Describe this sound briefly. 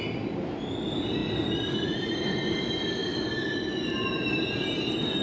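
R46 subway train rumbling along the platform as it slows to a stop.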